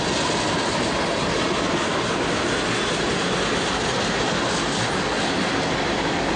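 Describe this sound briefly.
A loaded tank-car freight train rolling past, its wheels clicking and rumbling over the rails with some wheel squeal.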